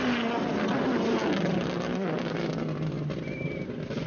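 Hyundai i20 Coupe WRC rally car's turbocharged four-cylinder engine under hard driving as it passes and pulls away. The pitch falls and rises through the first couple of seconds, then holds steady. Tyres scrabble on gravel underneath.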